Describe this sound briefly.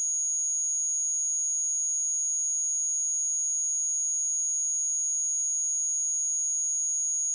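A pure 6672 Hz sine-wave test tone, one steady high-pitched tone held at a constant level.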